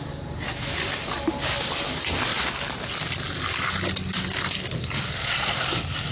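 Knife cutting at the stem of a freshly picked jackfruit and stripping its leaves: scattered sharp cracks and snaps over rustling of leaves and dry leaf litter.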